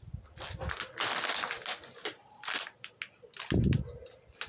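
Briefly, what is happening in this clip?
Irregular crunching and scraping of footsteps on rubble and debris.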